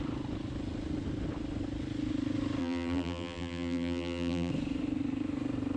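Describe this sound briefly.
Kawasaki KLX dirt bike's single-cylinder four-stroke engine running steadily while under way.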